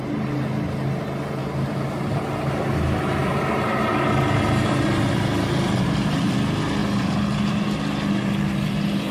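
Powerboat engine running at high speed as the boat passes, with the rushing of the hull and spray on the water. It grows louder toward the middle and then holds steady.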